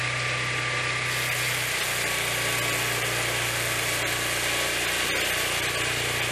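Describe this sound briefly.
Petrol engine of a swingblade sawmill running steadily at high speed, spinning the circular saw blade as the saw head travels along the rails.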